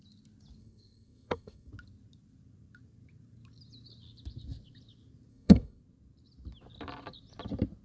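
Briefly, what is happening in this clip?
Canoe paddle strokes.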